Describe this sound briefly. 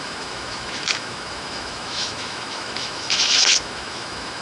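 Small clicks and brief brushing scrapes from fingers handling a small wire piece and gemstone chips on a tabletop.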